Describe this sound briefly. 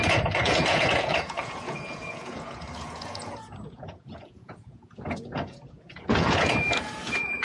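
Forklift working while unloading pallets.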